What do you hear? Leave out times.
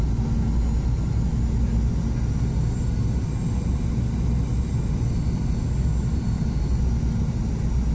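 Cabin noise inside a Boeing 717 on final approach: a steady, loud, low rumble of airflow and its rear-mounted Rolls-Royce BR715 turbofans, with a thin high whine over it.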